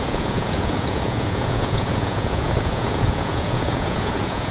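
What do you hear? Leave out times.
Heavy rain falling steadily on a wet road.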